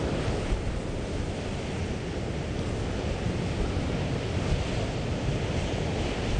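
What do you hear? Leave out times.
Storm wind buffeting the microphone over the steady rush of a rough, whitecapped sea.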